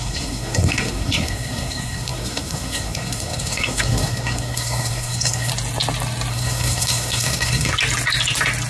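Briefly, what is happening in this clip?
Egg-battered tortilla pieces frying in hot oil in a skillet.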